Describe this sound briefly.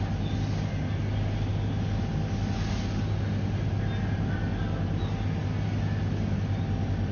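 Boat engine running steadily while under way, a loud, even low drone. A few brief hisses of water or spray come over it.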